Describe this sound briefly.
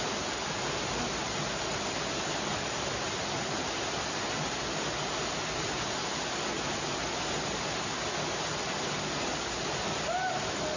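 Partly frozen waterfall pouring steadily into a shallow pool, an even rush of falling water.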